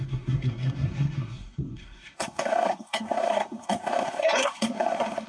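Wooden rolling pin rolling paratha dough on a silicone mat, a low pulsing rub. About two seconds in it gives way to a brighter stretch with several sharp clicks as the rolled dough is handled.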